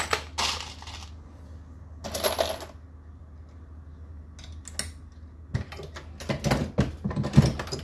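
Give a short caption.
Dillon RL550B progressive reloading press worked by hand to load .223 rounds: brass cases and bullets clinking and the press clicking and clacking as it is cycled. The sharp metallic clicks come at irregular intervals, many in quick clusters, a few with a short ring.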